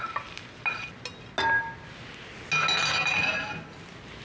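A metal skillet clinking against the rim of a glass mixing bowl as cooked onion mixture is scraped out of it into the stuffing: a few sharp ringing clinks, then a longer clatter of clinks around the middle.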